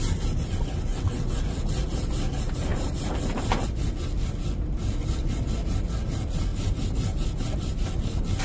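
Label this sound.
rotary tool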